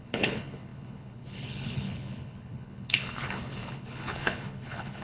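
A sheet of printer paper handled on a wooden table: a sharp slap about half a second in as it is laid down, a brief high swish, then crinkling and crackling rustles as it is folded in half and the crease pressed down.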